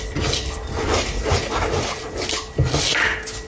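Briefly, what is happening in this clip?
Hands rounding a ball of oiled pizza dough on a worktop: faint soft pats and rubbing of hands against the dough and counter.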